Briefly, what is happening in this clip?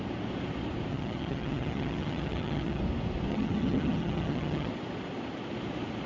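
Twin-engine widebody jet airliner on final approach with its landing gear down.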